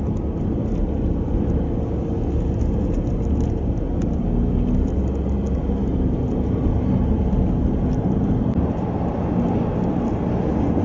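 Steady engine and road noise of a vehicle driving on a snow-covered road, a low continuous rumble with a faint hum in the middle.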